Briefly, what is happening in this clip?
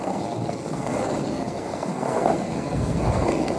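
Plastic penny board wheels rolling steadily over pavement, with a few sharp clicks as they cross cracks or joints.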